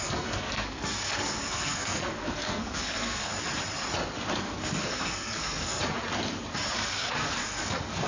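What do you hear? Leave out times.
Toothpaste cartoning machine running.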